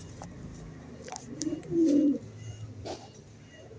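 A pigeon cooing once, a low coo lasting about a second that begins around one and a half seconds in. A few faint clicks come before and after it.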